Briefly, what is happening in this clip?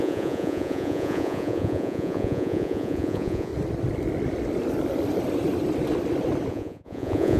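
Shallow sea water washing and lapping over a rocky reef flat, with wind blowing on the microphone.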